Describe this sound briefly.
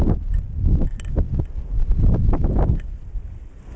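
Wind buffeting the microphone in gusts, a loud low rumble that surges and drops with brief lulls, over the wash of ocean surf.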